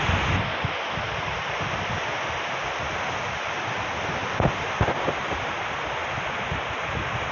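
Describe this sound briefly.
Strong storm wind from Hurricane Ian rushing through the treetops as a steady hiss, with wind buffeting the microphone in the first moment.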